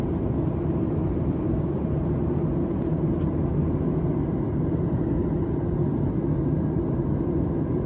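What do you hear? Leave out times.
Steady cabin noise of a Boeing 737 MAX 8 heard from a window seat near the rear: an even rumble of its CFM LEAP-1B jet engines and airflow, with no change in level.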